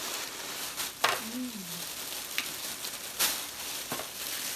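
Plastic oven bags crinkling and rustling as hands dig through a seafood boil, with a handful of sharp snaps from crab-leg shells being cracked. A short "mm" from a voice comes about one and a half seconds in.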